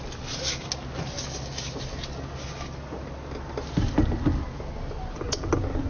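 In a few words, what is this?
crimping tool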